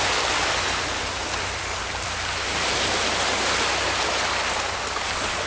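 Soft surf of waves washing onto a sandy beach, a steady hiss that swells and eases slowly every few seconds.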